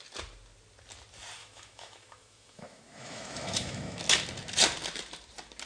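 Foil trading-card pack wrapper crinkling and tearing as it is pulled open by hand. Light rustles at first, then a louder stretch of crinkling with a few sharp bursts about three seconds in.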